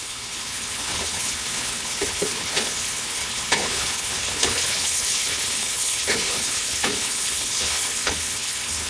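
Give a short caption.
Sliced luffa (patola) squash and ground pork sizzling in a hot stir-fry pan while two wooden spatulas stir them, knocking and scraping against the pan at irregular intervals.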